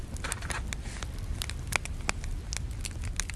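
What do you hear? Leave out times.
Twigs burning in a small folding metal wood stove, crackling with sharp pops scattered irregularly throughout, over a steady low rumble.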